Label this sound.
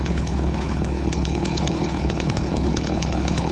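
chainsaw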